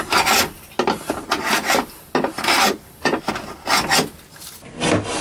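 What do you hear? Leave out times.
Handsaw ripping a taper along a cherry chair leg in fast, steady strokes: two long runs with a short pause between.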